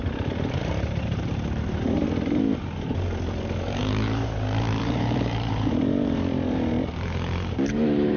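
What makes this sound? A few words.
dirt bike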